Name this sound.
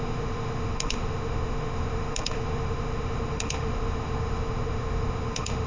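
computer mouse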